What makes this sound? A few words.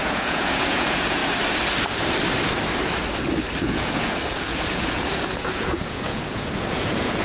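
waves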